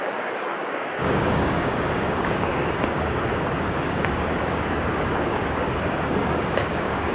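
Steady rushing of a river, growing fuller and a little louder about half a second in, with a few faint clicks of a plastic rice paddle against a metal rice pot.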